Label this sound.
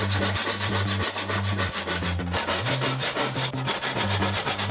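hand saw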